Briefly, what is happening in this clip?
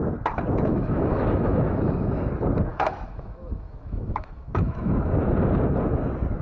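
Stunt scooter rolling fast over a concrete skatepark, its small hard wheels giving a loud rushing rumble mixed with wind on the helmet microphone, broken by several sharp clacks as the wheels and deck strike the concrete.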